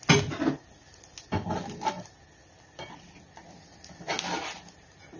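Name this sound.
spatula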